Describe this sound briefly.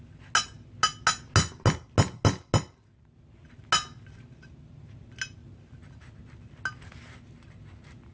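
Hammer striking the pin of a Magpul trigger guard to drive it into the ears of a stripped AR-15 lower: sharp metallic taps with a short ring.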